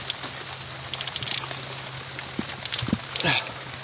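Steady rain falling on wet surfaces, with a low steady hum beneath. Sharp clicks from a hand tool working on the boiler's PEX and brass fittings come in a quick run about a second in and a few more near the end.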